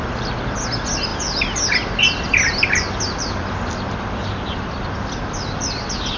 Ln., Sec., Longmi Rd., Bali Dist., New Taipei City - Birds singing
Birds singing, Traffic Sound
Binaural recordings, Sony PCM D50 +Soundman OKM II